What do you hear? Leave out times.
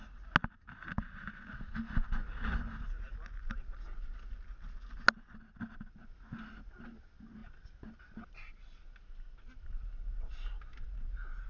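Knocks and bumps as a large tuna is hauled over the gunwale onto a small fishing boat's deck, over wind on the microphone and sea noise.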